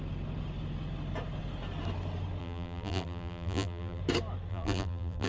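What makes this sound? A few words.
truck engine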